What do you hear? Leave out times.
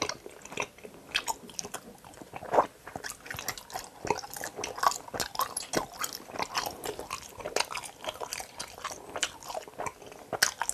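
Close-miked chewing of hamburger-shaped gummy candies: irregular sticky, wet mouth clicks and smacks as the gummy is bitten and chewed.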